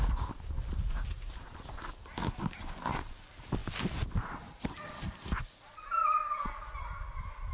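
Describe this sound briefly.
Deer hounds baying while running a trail.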